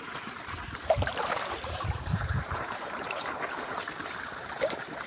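Irrigation water trickling and flowing along a shallow earth furrow, with a few faint clicks.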